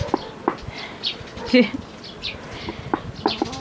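Small birds chirping in a blossoming tree: short, high calls scattered through, with a few sharp clicks among them.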